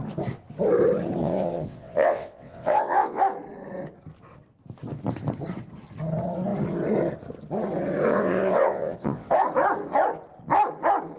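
Rottweiler on a leash growling and barking: long growls broken by short, sharp barks, with a quick run of barks near the end. It is the agitation the dog shows when tied.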